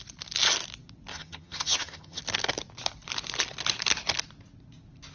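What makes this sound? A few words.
card pack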